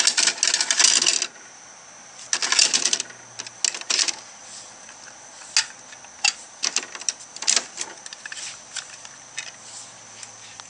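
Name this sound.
toy truck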